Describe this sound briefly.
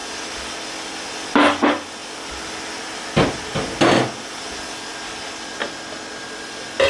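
Kitchenware clinking: a white ladle and ceramic bowl knocking against a stainless steel stew pot, and the pot's lid being set back on. Four or five short separate clinks, over a low steady hum.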